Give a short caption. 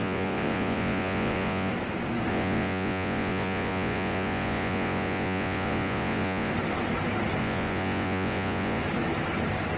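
Sawmill band saw running steadily, its blade cutting lengthwise through a log of bayur (Pterospermum javanicum) wood.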